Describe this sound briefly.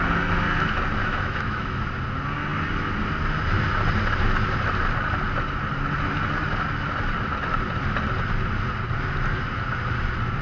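A steady motor drone with a low hum.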